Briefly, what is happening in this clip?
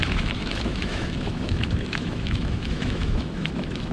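Strong wind buffeting the microphone in a steady low rumble.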